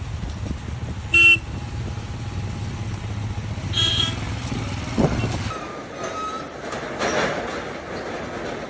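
A vehicle's steady low running rumble with two short horn toots, about one and a half seconds in and again about four seconds in. Near the middle the low rumble drops away suddenly, leaving a quieter noise.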